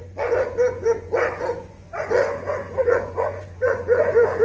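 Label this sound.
dog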